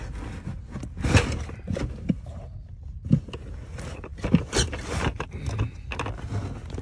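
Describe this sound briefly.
Irregular scraping and rustling in loose fiberglass insulation with several short knocks, as a dead possum is worked into a plastic bucket with a rake.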